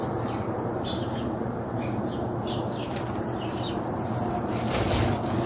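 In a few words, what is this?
bird wings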